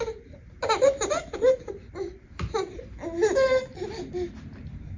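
Baby laughing and squealing in short, high-pitched bursts, loudest about half a second in and again around three and a half seconds in.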